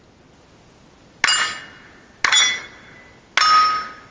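Four revolver shots about a second apart at steel plate targets, each shot followed closely by the ringing clang of a hit steel plate.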